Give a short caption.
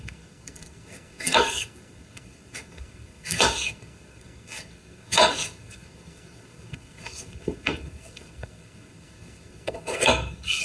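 Utility knife slicing through a peeled raw russet potato and knocking on a wooden cutting board.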